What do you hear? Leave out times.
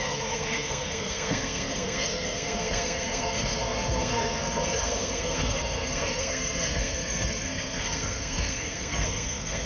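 Steam locomotive hissing steadily over a low rumble, with a few faint knocks.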